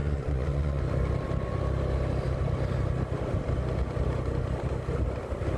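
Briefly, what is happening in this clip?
An engine running steadily: a loud, low drone.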